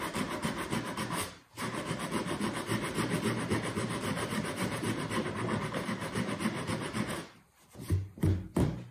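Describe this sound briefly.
Sandpaper scrubbing back and forth over a melted cable-tie plastic weld on a cracked plastic bucket, smoothing the seam. It comes in long runs of rapid rubbing with short pauses between them.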